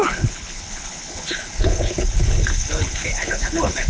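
A man's short wordless exclamation, rising in pitch, at the start, then faint scattered voices over a low rumble.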